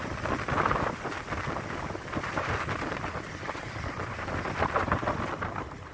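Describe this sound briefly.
Heavy storm surf breaking on a rock breakwater, swelling and easing in repeated surges, with strong wind buffeting the microphone.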